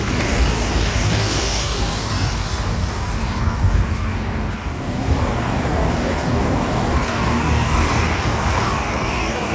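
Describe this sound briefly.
Road traffic on a city street: a continuous rumble and hiss of passing vehicles that swells and fades several times as they go by.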